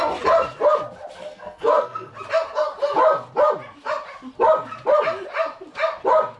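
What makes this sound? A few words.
dog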